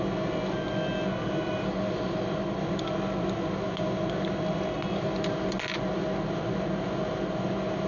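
Small plastic building bricks clicking and snapping as they are handled and pressed together: a few scattered light clicks, then a louder double snap about two-thirds of the way through, over a steady background hum.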